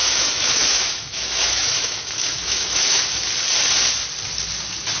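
Clear plastic packaging crinkling and rustling in uneven bursts as a folded curtain is unwrapped and pulled out of its bag.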